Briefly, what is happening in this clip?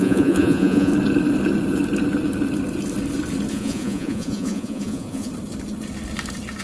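Boiling water poured in a steady stream from a kettle into a large round aluminium cake pan, splashing onto the pan's metal floor around a smaller cheesecake tin to make a water bath.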